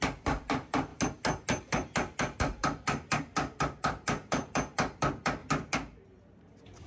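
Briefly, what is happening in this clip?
Hammer beating out a dent in a Honda car door's sheet-metal panel.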